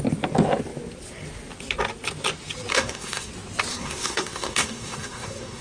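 Irregular light clicks and taps, about a dozen in a few seconds, of a drill and its bits being handled as the bit is changed to a 1/8 inch drill bit.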